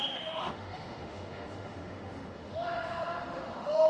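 A referee's whistle blast, one steady shrill note that cuts off sharply under a second in, blowing the play dead. Voices shout out across the field near the end.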